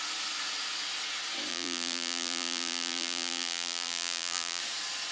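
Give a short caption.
Steady hiss of a smoke effect blowing out of the mouth of a home-made dragon clock prop.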